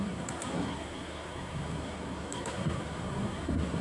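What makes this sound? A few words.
computer mouse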